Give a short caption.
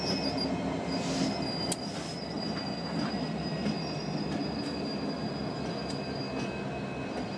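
Union Pacific diesel locomotives rolling slowly towards and past, their engines' rumble growing steadily louder as they come closer.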